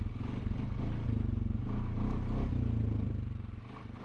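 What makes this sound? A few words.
ATV engine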